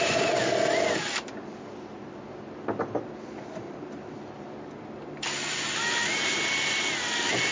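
Power drill running in two bursts: a short one at the start and a longer one of about two and a half seconds near the end, its motor whine shifting in pitch, with a few light clicks in the pause between.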